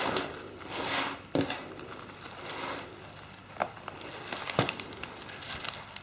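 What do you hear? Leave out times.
Cotton rope being wound by hand around a wreath base padded with crumpled paper under fabric: irregular rustling and crinkling, with occasional light clicks.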